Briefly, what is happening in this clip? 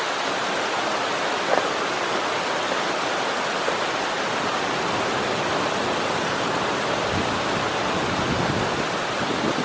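Steady rush of a rocky mountain stream cascading over boulders.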